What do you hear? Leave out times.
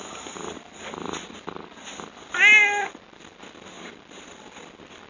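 Domestic cat purring in a low rumble.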